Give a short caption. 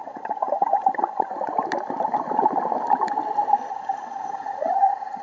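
Muffled underwater bubbling and crackling heard through a camera's waterproof housing, typical of a scuba diver's exhaled bubbles.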